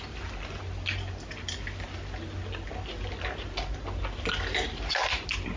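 Close-miked eating sounds: soft chewing and small mouth clicks and smacks as a burger is eaten, with one louder, short wet smack or slurp about five seconds in.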